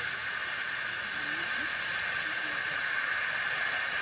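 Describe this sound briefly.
Safety valve blowing off on a vintage 15-inch gauge steam locomotive: a loud, steady hiss of escaping steam, the sign that the boiler is at full working pressure while the engine stands.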